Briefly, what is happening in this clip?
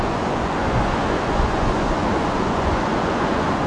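Steady rushing of a mountain stream, an even hiss of flowing water with no breaks.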